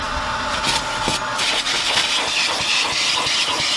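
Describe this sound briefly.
Vacuum running with a crevice nozzle dragged over car floor carpet: a steady suction hiss over a motor whine, with many small ticks of grit and debris rattling up the hose.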